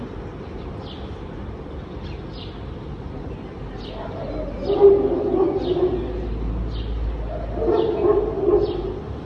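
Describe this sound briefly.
A small bird chirping over and over in short high notes.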